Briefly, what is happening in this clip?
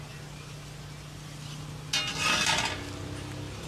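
Aluminium cooking pot and its metal lid clinking as the lid is lifted off.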